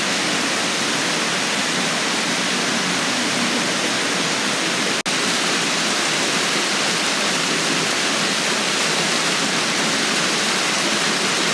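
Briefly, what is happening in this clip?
Rainwater pouring over a spillway weir and rushing down a concrete channel, a steady, unbroken rush of water; the spillway is running full after heavy rain.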